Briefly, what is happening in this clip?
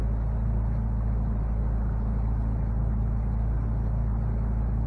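Engine of a wooden Atkin Ingrid ketch running under power, a steady low drone.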